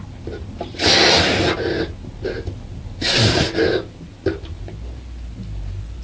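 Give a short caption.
A man's heavy, forceful breaths while doing push-ups.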